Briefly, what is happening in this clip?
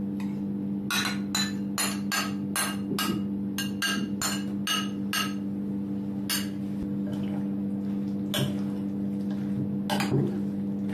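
Metal spoon clinking against a glass mixing bowl and dish while a yogurt salad is mixed.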